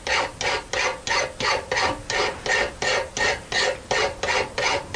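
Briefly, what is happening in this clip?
Hand file rasping along the edge of a wrought iron dagger blade clamped in a vise, shaping the tip.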